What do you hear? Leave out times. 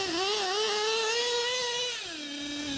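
HPI Savage 4.6 SS nitro RC monster truck's small two-stroke glow engine, a high buzzing note that revs up in rising whines several times and drops back to a steady idle in between.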